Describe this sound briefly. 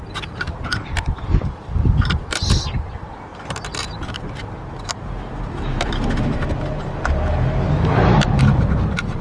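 Small irregular clicks, ticks and scrapes of a flat-bladed screwdriver prying at the plastic clips of a BMW E60 wing mirror's gloss black surround trim.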